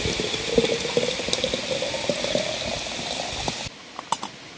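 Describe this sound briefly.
Water poured from a kettle into a three-litre glass jar of blackberries, its pouring note rising steadily in pitch as the jar fills.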